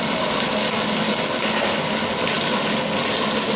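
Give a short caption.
Diced potatoes frying gently in oil in a pan over low heat: a steady, even crackling sizzle that cuts in suddenly.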